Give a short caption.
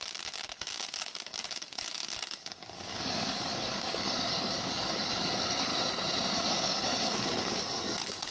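Winda Acrobatic Monkey ground firework cake burning: sparking pieces hissing, with stretches of dense popping and crackling.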